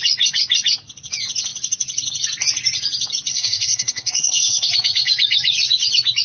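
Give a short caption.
Lovebirds ngekek: a long, rapid, unbroken high-pitched chattering trill.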